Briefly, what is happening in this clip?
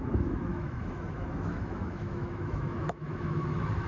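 Steady low rumble of a passenger train in motion.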